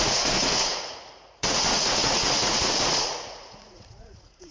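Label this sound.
pistol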